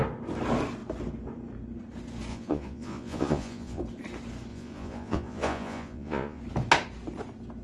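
Hard plastic parts of a Mainstays 3-tier plastic cart knocking and clacking together as hollow white posts are handled and pushed into the tray's corner sockets: a dozen or so irregular sharp knocks, the loudest about three-quarters of the way through.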